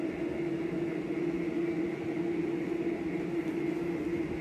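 Steady machine hum: one constant low tone over an even hiss, unchanging throughout.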